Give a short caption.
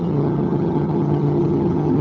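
Federal Signal Model 7 outdoor warning siren sounding a steady alert tone, a held chord of several pitches, with faint bird chirps.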